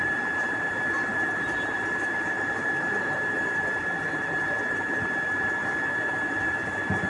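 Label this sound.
hum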